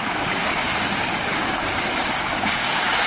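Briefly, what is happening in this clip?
Steady gushing of water pouring from an irrigation pump's outlet pipe into a concrete tank and splashing over bathers.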